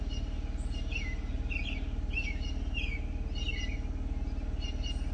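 Steady low hum of an idling vehicle engine, with a small bird chirping short, repeated calls over it.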